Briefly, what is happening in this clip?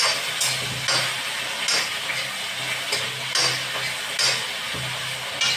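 Metal spatula stirring in a kadhai on a gas stove over a steady frying sizzle.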